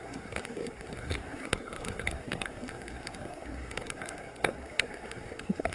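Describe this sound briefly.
Underwater reef ambience heard through a waterproof camera housing.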